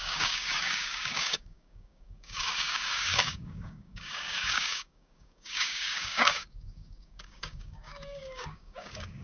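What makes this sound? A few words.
trowel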